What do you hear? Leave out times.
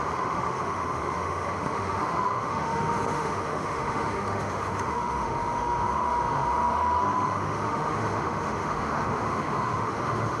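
Snowmobile engine running steadily under load while towing a snowboarder, heard from on the machine. A wavering high whine comes and goes over it.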